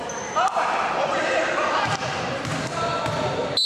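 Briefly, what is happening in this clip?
A basketball bouncing on a hardwood gym floor during play, with spectators' voices and shouts echoing around the hall.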